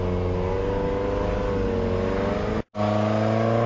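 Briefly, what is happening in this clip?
Suzuki Jimny off-road 4x4's engine heard from inside the cabin, running hard at low speed up an uphill obstacle, its revs repeatedly rising and falling.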